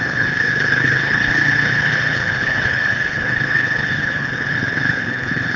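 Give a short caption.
Dirt bike engine running steadily while the bike is ridden over a gravel track, heard from a helmet-mounted camera, with a constant high whine over the engine note.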